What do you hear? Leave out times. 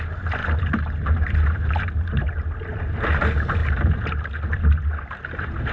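Wind buffeting the microphone of a camera mounted on a Laser dinghy's deck, over water rushing and slapping against the hull, with many short knocks and splashes.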